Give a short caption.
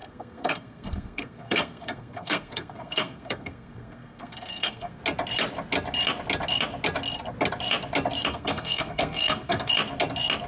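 Hand ratchet clicking as a nut is turned in a car's front wheel well.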